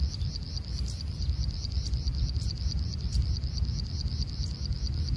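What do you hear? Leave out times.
Insect trilling.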